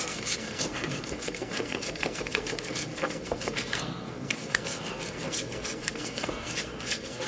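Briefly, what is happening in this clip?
Brush scrubbing oil paint on a model aircraft's surface in rapid, irregular short strokes, working the fresh paint back into faint weathering stains.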